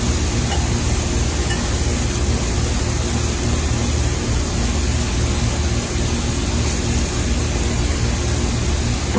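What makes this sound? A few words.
spatula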